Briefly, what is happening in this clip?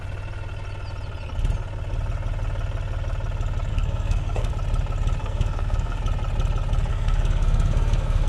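John Deere 5105 tractor's three-cylinder diesel engine running steadily under load while pulling a two-bottom reversible mouldboard plough through the soil, growing louder as the tractor comes closer.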